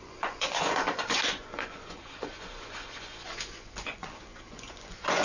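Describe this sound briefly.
Metal parts and tools being handled on a mountain bike's rear suspension linkage: scattered sharp clicks and knocks, with three longer rattling clatters.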